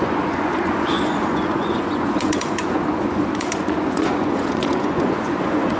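Steady wind and road noise on a moving bicycle. A short high squeak comes about a second in, and a few clusters of sharp clicks follow in the middle, the loudest a little after four seconds.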